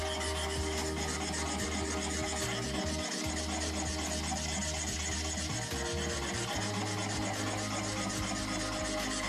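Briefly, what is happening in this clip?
A chisel blade rubbed back and forth on a small wet whetstone, making a continuous scraping grind of steel on stone as the edge is sharpened.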